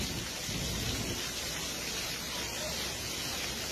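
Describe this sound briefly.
Rows of dancing-fountain water jets spraying and splashing back onto wet paving: a steady, dense hiss of water with a low rumble underneath.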